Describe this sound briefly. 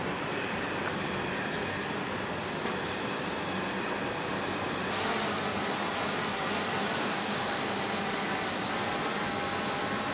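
DJI Mavic quadcopter's propellers buzzing with a high whine whose pitch wavers as the drone hovers and manoeuvres.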